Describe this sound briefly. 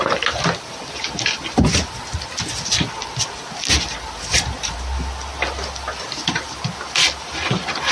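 A cat and a fox scuffling on a wooden board: scattered knocks and paw scrabbling.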